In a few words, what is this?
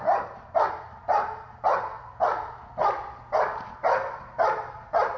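dog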